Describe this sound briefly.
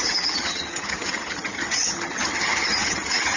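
Cardboard box being opened by hand, with the flaps and handle tab knocking and scraping a few times.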